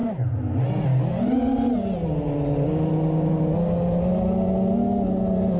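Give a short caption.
FPV racing quadcopter's brushless motors and propellers whining, as picked up by the camera on the quad.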